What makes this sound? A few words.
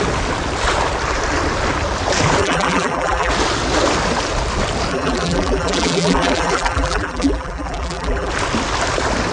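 waves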